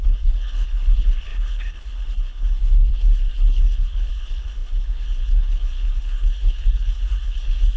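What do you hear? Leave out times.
Wind buffeting the action camera's microphone during a downhill ski run: a heavy low rumble that swells and falls unevenly, with a steady hiss from skis sliding over packed snow.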